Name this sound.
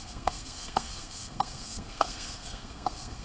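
stylus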